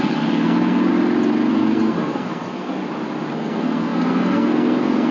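A motor vehicle's engine, swelling loud for about two seconds, easing off, then swelling again before dropping away near the end.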